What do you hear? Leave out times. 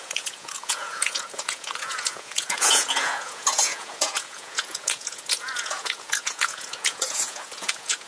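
Cutlery clinking and scraping against dishes: many short, irregular light clinks.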